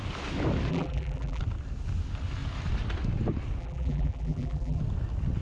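Wind buffeting the microphone during a mountain bike descent, with a steady rumble of tyres over a dirt trail and a few short rattles from the bike.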